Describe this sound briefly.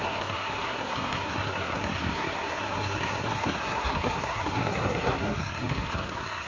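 International 4300's MaxxForce DT inline-six turbo diesel idling steadily.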